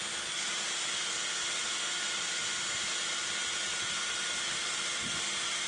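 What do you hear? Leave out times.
Compact belt sander with a 180-grit belt running steadily on a dust-extraction vacuum hose, a constant motor hum under a loud airy hiss.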